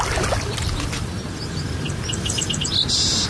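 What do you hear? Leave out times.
Several birds chirping and calling in short high notes.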